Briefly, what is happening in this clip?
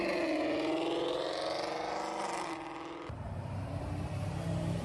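A run of short clips of modified Mustangs and Camaros pulling away under hard acceleration, one car after another. Each engine's note climbs steeply and drops back at the gear changes, with abrupt cuts between the cars.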